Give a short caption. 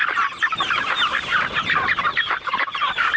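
A flock of young Cornish cross meat birds and Barred Rock chickens in a pen, calling all together: a constant chorus of many overlapping high chirps and peeps.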